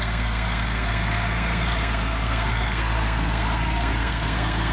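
Kubota GB200 compact tractor's diesel engine running steadily under load, driving a rear rotary mower off its PTO shaft as it cuts through a tall green-manure crop. The sound grows a little louder as the tractor passes closest.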